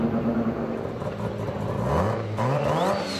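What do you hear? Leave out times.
A car engine runs at steady revs.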